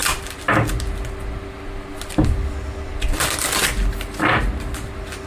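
A deck of oracle cards being shuffled by hand: irregular clacks and rustles as the cards slap together, coming in a few clusters, with the sharpest clack near the end.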